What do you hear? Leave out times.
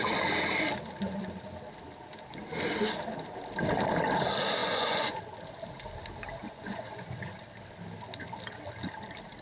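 Scuba diver breathing through a regulator, heard underwater.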